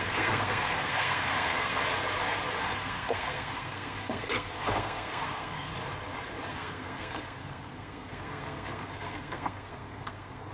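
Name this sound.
frying food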